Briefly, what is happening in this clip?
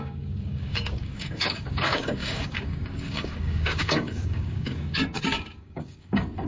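Hand-tool work on a car's rack-and-pinion steering during its removal: scattered sharp metal clanks with scraping and rattling in between.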